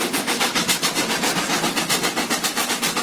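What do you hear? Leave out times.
Small steam locomotive running with an open wagon close behind it: a steady, rapid, even rhythm of exhaust chuffs and wheels clattering on the rails, with no break.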